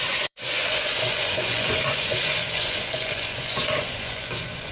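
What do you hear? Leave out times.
Onions and tomato paste sizzling in oil in a stainless steel pot while a wooden spoon stirs them, scraping and knocking against the pan; the paste is being fried into the base of a sauce.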